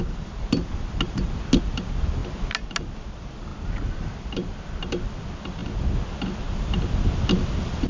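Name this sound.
rifle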